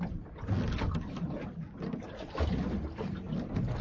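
Wind buffeting the microphone in uneven gusts, with water lapping at the hull of a small boat at sea.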